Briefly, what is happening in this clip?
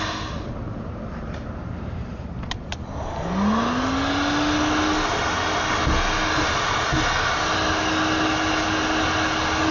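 Ryobi heat gun running in two stretches, used to shrink heat-shrink tubing over soldered wire joints.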